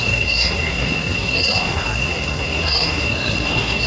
投64號縣道, 埔里鎮桃米里 - Insects and birds sounds
Birds singing, face the woods
Zoom H2n MS+ XY